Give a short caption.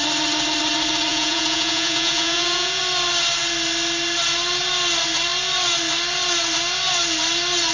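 Rotary tool with a grinding-stone bit grinding a notch into steel, a high steady whine whose pitch dips and wobbles repeatedly as the bit bears on the metal.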